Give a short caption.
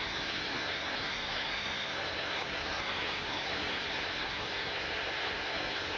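Steady flight-deck noise of a Boeing 747-8 taxiing with its engines at idle: an even, unbroken rushing hiss.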